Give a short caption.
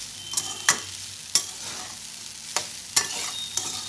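A metal spatula stirs and scrapes crumbled steamed moong dal around a stainless steel pan in hot ghee.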